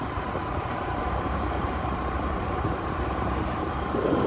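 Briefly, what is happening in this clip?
Scooter engine running on the move, with wind and road noise and a steady thin whine.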